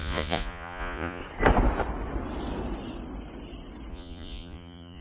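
Insects keeping up a steady high-pitched drone, broken by two sharp knocks near the start, the louder one about one and a half seconds in.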